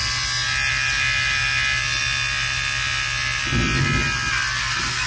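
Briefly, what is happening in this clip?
Electric hair clippers running with a steady buzz while being run through a full beard along the jaw.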